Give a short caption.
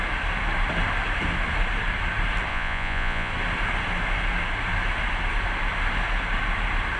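Passenger train in motion, heard from inside the carriage: steady rumble and rolling noise of wheels on the rails, unchanging throughout.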